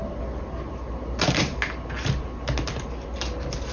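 A series of light, sharp clicks and taps of things being handled on a tabletop, starting about one and a half seconds in, over a low steady hum.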